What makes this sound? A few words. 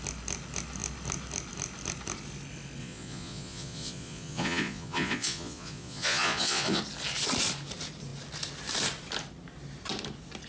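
handling noise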